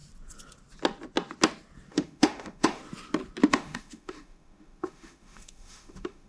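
Hands working the plastic body of a robot vacuum: a string of irregular, sharp clicks and taps as the pull tab is taken out and the power button on top is pressed.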